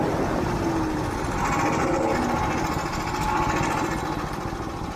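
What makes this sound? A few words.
airboat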